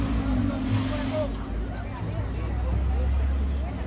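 Engine of a double-decker bus running close by, a droning hum that dips in pitch early on and a low rumble that swells in the second half, under the chatter of a crowd of voices.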